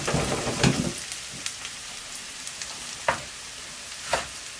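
Chopped onions sizzling in hot oil in a frying pan, a steady hiss broken by a few sharp pops.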